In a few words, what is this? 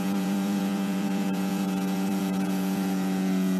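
car engine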